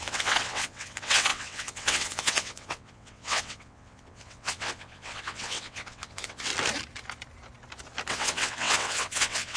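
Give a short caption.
Clear plastic transfer tape being peeled back off a vinyl decal, crinkling and crackling irregularly throughout as hands handle the sheet and rub the decal down against the van's painted panel.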